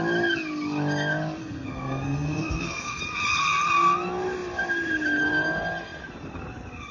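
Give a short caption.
Nissan 370Z's 3.7-litre V6 revving up and down hard while the car drifts, with tyres skidding and squealing as it slides.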